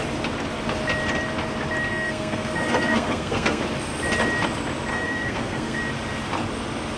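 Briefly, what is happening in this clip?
Kobelco SK260-10 crawler excavator at work.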